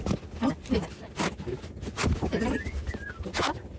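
Handling noise from a fabric-covered chair seat board being turned and smoothed on a wooden floor: soft fabric rustling and three sharp knocks as the board is set down and shifted.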